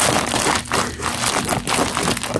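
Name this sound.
bubble wrap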